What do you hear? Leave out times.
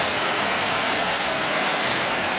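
Whitewater rapids rushing over rock: a steady, loud, unbroken roar of river water.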